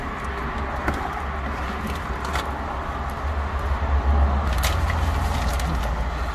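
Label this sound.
car door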